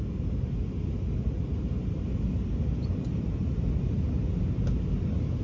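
Steady low rumble of an airliner in flight, heard inside the passenger cabin during the descent.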